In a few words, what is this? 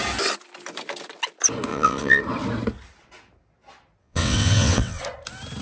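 cordless drill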